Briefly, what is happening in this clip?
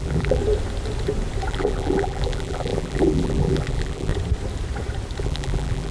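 Muffled underwater sound picked up by an action camera below the surface: a low rumble of moving water with irregular gurgling and bubbling and a couple of sharp clicks.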